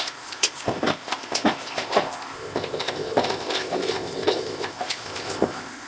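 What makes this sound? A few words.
sewing machine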